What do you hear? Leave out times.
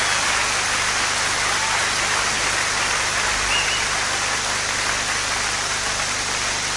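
Water running steadily into a bathtub, a continuous splashing hiss.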